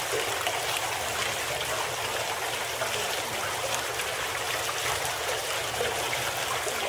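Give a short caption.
Steady running-water sound like a trickling stream, an even rushing hiss that does not change.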